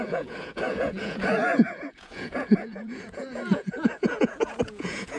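People laughing hard, in short bursts that rise and fall in pitch.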